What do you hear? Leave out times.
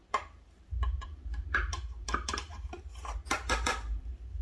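Plastic clicks and taps from handling an Airspun loose-powder tub, its lid being worked open and the container tapped.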